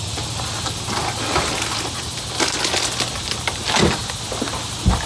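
Items being handled on a table: rustling and light clicks, then a single sharp knock about four seconds in and a short dull thump near the end.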